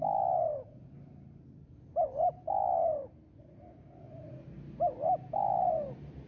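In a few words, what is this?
dove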